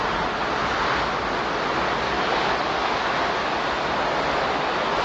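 Steady, unbroken rushing noise with no swells or changes: the masking sound bed of a subliminal track, under which the affirmations are hidden.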